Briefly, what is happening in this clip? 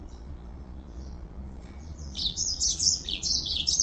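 Yellow-fronted canary singing.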